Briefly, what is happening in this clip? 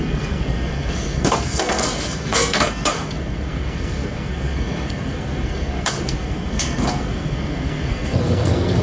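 Kitchen clatter.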